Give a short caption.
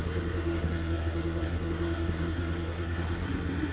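Land Rover Discovery 2's Td5 five-cylinder turbodiesel held at raised revs, running steadily, heard from inside the cab.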